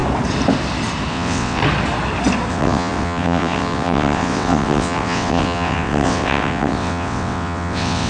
nailgun echo at Adam-Klein-Str., Nürnberg/Muggenhof